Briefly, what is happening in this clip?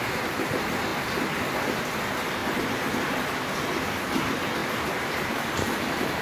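A steady, even hiss with no distinct strokes or pauses.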